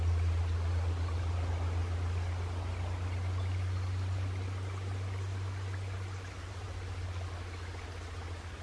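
Steady rush of a small woodland stream, under a louder low steady rumble that slowly fades over the seconds.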